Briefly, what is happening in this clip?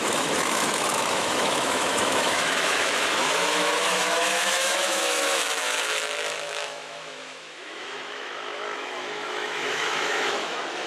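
Two Top Dragster race cars' engines running loudly at the starting line.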